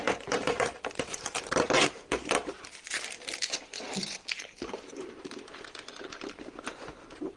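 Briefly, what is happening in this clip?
Painter's masking tape being peeled slowly off a thick plastic RC truck body, crackling and tearing in uneven stretches with sharp clicks.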